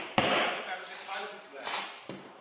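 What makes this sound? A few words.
windscreen glass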